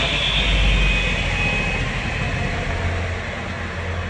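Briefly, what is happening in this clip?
Table saw rip-cutting a wood board lengthwise into an inch-and-a-half strip. The motor runs.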